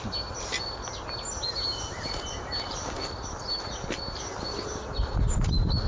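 Small birds chirping with short, high repeated calls over a quiet outdoor background, with a couple of sharp clicks near the start. About four and a half seconds in comes a brief loud low rumble, like wind or handling noise on the microphone.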